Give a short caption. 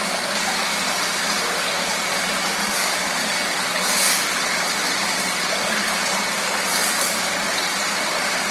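Indoor koi pond's waterfall and jet return running: a steady rush of water.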